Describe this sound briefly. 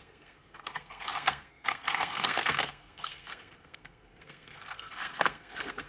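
Smartphone packaging and accessories being handled by hand: irregular small clicks and taps of hard plastic items, with paper or plastic wrapping crinkling and rustling.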